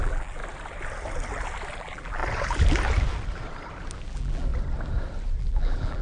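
Shallow creek water sloshing and splashing as a crab net is hauled in by its rope, with a louder swell of splashing about two seconds in, over a low wind rumble on the microphone.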